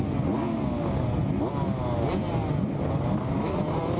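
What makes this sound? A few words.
motocross bike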